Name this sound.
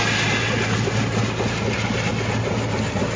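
peanut cleaning machine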